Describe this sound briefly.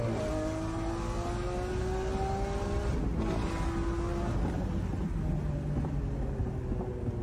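Lamborghini Aventador's V12 engine accelerating hard, heard from inside the cabin.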